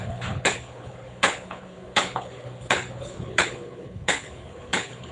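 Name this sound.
footsteps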